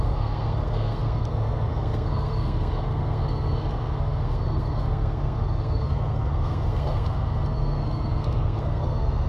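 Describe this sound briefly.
Alexander Dennis Enviro500 MMC double-decker bus cruising steadily at highway speed, heard from the upper deck: the Cummins L9 diesel's low drone under tyre and road rumble, with a few short rattles from the body.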